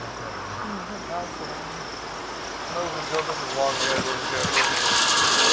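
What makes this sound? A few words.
zipline pulley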